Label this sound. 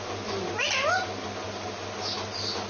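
parakeet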